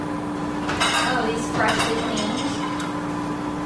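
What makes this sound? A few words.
dishes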